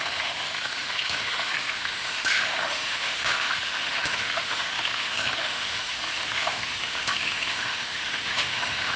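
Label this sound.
frying food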